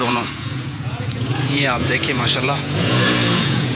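A man's voice in short, indistinct phrases over a steady low motor-like hum.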